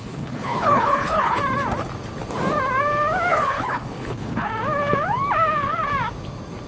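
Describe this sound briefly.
Newborn dachshund puppy crying with thin, high, wavering squeals while its mother licks it clean.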